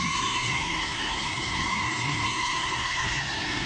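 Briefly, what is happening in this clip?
GEPRC CineLog35 cinewhoop FPV drone's brushless motors and ducted propellers whining steadily in flight, the pitch dipping and rising slightly with throttle, over a low rushing noise on the onboard GoPro's microphone.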